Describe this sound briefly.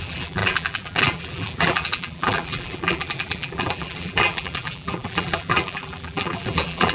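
Irregular light metallic clicks and clinks from a socket wrench on a Honda VFR's swingarm axle being rocked back and forth.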